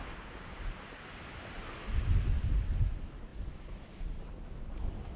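Strong wind buffeting the microphone in uneven low rumbling gusts, heaviest about two seconds in, over a steady hiss.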